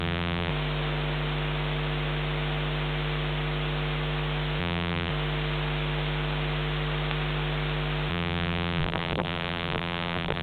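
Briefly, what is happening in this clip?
Steady electrical mains hum with hiss: the security camera's own audio noise floor, with no train audible.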